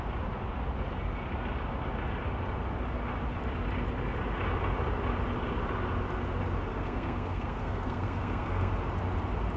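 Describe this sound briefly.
Steady low rumble of city traffic from an elevated highway.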